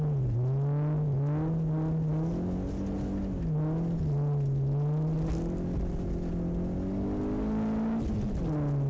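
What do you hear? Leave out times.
Honda Civic 4WD's four-cylinder engine running loud at high revs, its pitch rising and falling again and again as the throttle is lifted and reapplied, over a constant hiss of tyres on snow.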